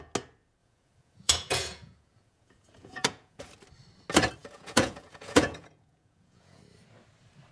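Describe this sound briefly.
Stainless steel pot being scraped out with a spoon.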